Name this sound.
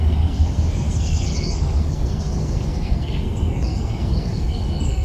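birds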